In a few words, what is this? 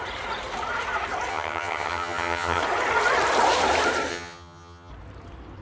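creek water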